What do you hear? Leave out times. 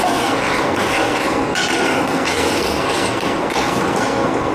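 Metal spoon stirring and scraping around a stainless steel pot of boiling syrup, the syrup bubbling throughout.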